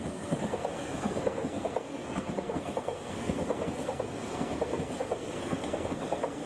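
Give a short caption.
Nankai express train of coupled 6000- and 6200-series stainless-steel electric cars passing at speed, its wheels clacking over the rail joints in a steady stream of beats.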